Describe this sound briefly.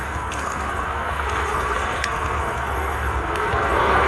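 Distant diesel freight locomotives approaching: a low, steady rumble that grows slowly louder.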